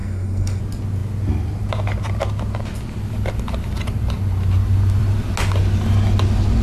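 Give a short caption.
Irregular light clicks and taps from small objects being handled at close range, over a low steady hum.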